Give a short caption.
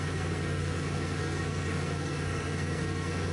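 Ford F-150's 302 Windsor 5.0-litre V8 idling steadily.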